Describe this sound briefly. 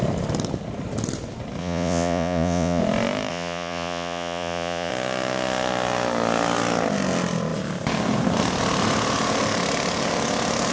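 Minibike engines revving as the bikes race past, the engine pitch rising and falling several times.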